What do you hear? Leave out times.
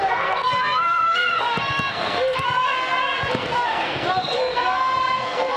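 A basketball bouncing repeatedly on a hardwood gym floor, with voices of players and spectators throughout.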